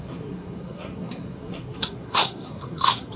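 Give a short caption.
Crisp potato chips, ridged and thin-cut, being bitten and chewed: sharp crunches at irregular intervals, often two close together, with quieter chewing crackles between.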